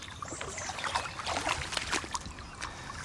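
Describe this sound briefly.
Shallow pond water splashing and trickling as hands scoop it up and it runs out between cupped fingers.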